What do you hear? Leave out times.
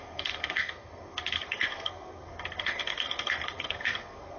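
Typing on a Keychron Q1 aluminium mechanical keyboard with lubed and filmed Gateron Cap V2 Yellow linear switches, GMK keycaps, and plate and case foam.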